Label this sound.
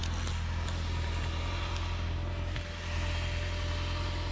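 motorcycle engine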